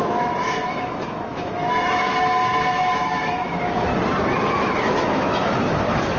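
Small amusement-park train rolling along its track: a steady rumbling clatter with high steady tones that fade about a second in and return, and a few sharp clicks near the end.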